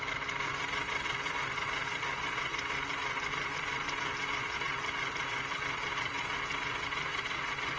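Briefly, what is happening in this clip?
3D-printed model steam traction engine running on an electric motor, its plastic crank, rods, valve gear and gears making a fast, even knocking pitter-patter that sounds like a real engine. It belt-drives a toy Wilesco Ferris wheel.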